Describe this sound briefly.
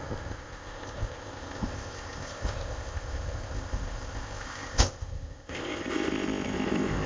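Tractor diesel engine running steadily.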